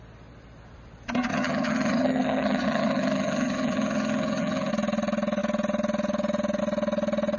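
Pneumatic Rhino PD200 vibratory pile hammer starting suddenly about a second in and running with a loud, steady, rapid buzzing rattle as it vibrates a wooden piling down into beach sand. Near the end its sound breaks into uneven pulses.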